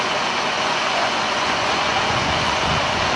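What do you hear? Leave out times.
Steady running noise of a large vehicle engine.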